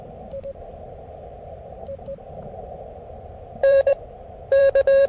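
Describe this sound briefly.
Elecraft KX3 transceiver's audio: receiver hiss through a narrow CW filter.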